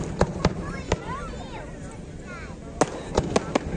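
Fireworks going off in a string of sharp bangs: several in the first second, then a quick run of four or five near the end, with voices in the background.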